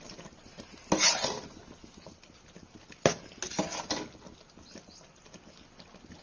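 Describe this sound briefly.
Slotted metal ladle clinking and scraping against an aluminium pot as a thick tomato gravy is stirred: scattered sharp clinks and a few short scrapes. Between the strokes the simmering sauce bubbles faintly.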